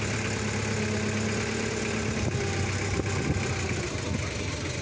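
Forklift engine running at idle, a steady hum. About halfway through, the even tone gives way to a rougher, less steady sound.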